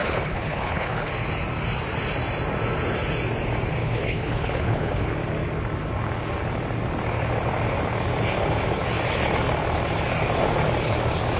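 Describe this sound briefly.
Aircraft engine running loudly: a dense roar with a steady low hum and a thin high whine.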